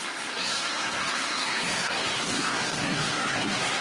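Steady wash of ocean surf on the beach, slowly growing louder, with a few faint short bird calls.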